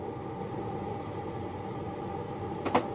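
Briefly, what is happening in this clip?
Steady hiss of a gas torch flame heating a babbitt jig on a connecting rod, over a steady hum.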